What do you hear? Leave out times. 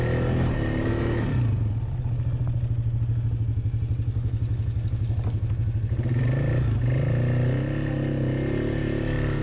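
ATV engine running as the quad is ridden over a rocky wooded trail. It is heard from the rider's seat, with the revs rising and falling several times as the throttle is worked.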